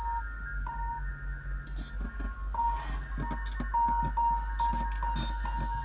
lippstadt, light promenade, installation the mediator
the installation is part of the project light promenade lippstadt curated by dirk raulf
further informations can be found at:
sound installations in public spaces